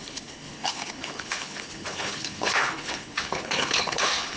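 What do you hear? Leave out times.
Kitchen handling sounds.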